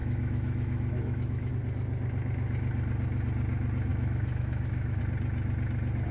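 Tractor engine idling steadily, an even unchanging run.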